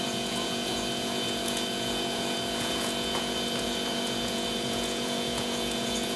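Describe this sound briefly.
Steady electrical hum with a few constant tones over faint background hiss, with no distinct events.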